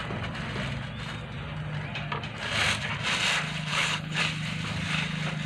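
Metal spoon stirring and scraping a bait mixture in a plastic bowl, in quick strokes from about two and a half seconds in, over a steady low hum.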